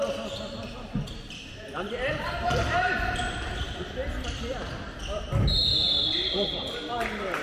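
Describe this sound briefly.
A handball game in a reverberant sports hall: a ball bounces on the wooden floor and players and coaches shout indistinctly.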